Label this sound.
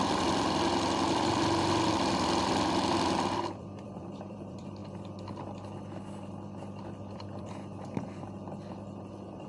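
sewing machine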